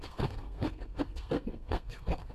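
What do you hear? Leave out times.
Hard crushed ice being chewed close to a clip-on microphone.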